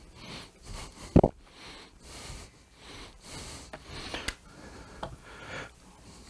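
Microphone handling noise over a church sound system: rustling and scattered ticks, with one sharp thump about a second in.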